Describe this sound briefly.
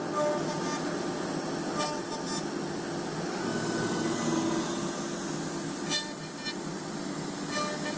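A MultiCam CNC router spindle runs with a dovetail bit, cutting dovetail joints into the edge of baltic birch plywood drawer parts.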